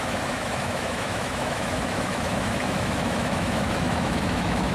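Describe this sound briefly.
Shallow, low-running creek water trickling over rocks, a steady rushing hiss.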